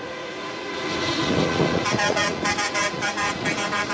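A heavy truck driving past, its engine and tyres growing louder, then from about halfway a vehicle horn sounding in quick repeated short toots, several a second.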